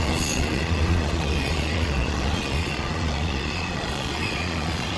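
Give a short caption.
Florida East Coast Railway intermodal freight train rolling past at close range: a steady rumble of steel wheels on the rails as double-stack container cars and trailer flatcars go by, with a faint high wheel squeal over it.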